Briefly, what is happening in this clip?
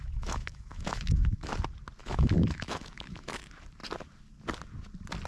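Footsteps crunching and clattering on a shoreline of loose flat stones.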